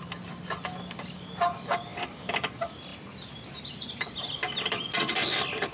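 Small metal clicks and taps of a carburetor and its throttle linkage rods being handled and fitted onto a small engine, with a quick cluster of clicks about four and a half seconds in.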